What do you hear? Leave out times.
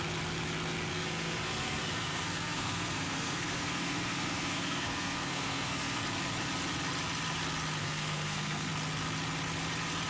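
P-51D Mustang's Packard V-1650 Merlin V-12 running steadily, heard from inside the cockpit with wind noise.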